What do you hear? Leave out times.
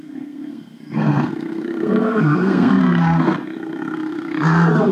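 Lion roaring.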